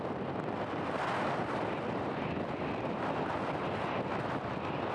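Jet airliner engines giving a steady roar, with wind on the microphone.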